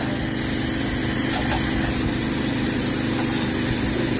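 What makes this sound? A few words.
motor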